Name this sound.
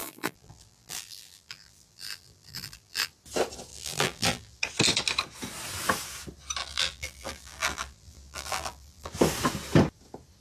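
power saw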